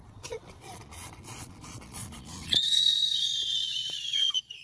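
A toddler's long, high-pitched squeal, falling slightly in pitch, starting suddenly about three seconds in and lasting nearly two seconds, with a short falling cry near the end. Before it, soft repeated rustles.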